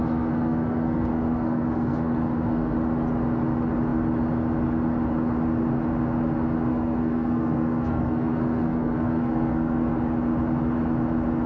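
Steady in-flight cabin noise of a Boeing 737: a constant rush of engine and airflow noise with a steady two-note hum running through it.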